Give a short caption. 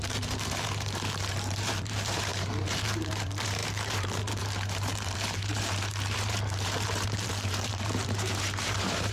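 Clear plastic wrapping crinkling and rustling as shrink-wrapped eyeshadow palettes are handled in a cardboard carton.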